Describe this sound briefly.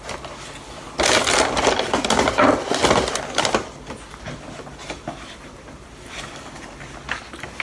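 Paper fast-food packaging being handled, crinkling and rustling.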